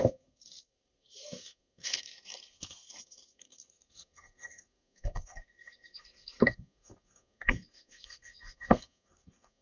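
Wooden rolling pin knocking and bumping on a silicone baking mat as dough is rolled out, the loudest knocks near the start. About one and a half seconds in, plastic wrap crinkles and rustles for a second or so.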